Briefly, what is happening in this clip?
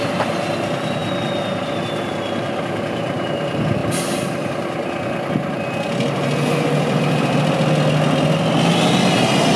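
International 9400i tandem-axle tractor's diesel engine running as the truck is driven off. Its pitch rises and falls several times as it pulls away, with a high whine that slowly falls in pitch.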